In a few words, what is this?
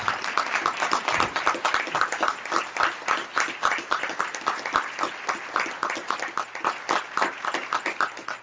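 audience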